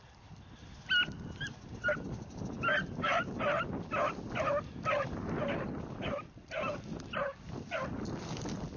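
Beagle baying: a rapid string of short, high yelps, about two a second, starting about a second in and stopping near the end, the hound giving tongue on a scent trail. Wind rumbles on the microphone underneath.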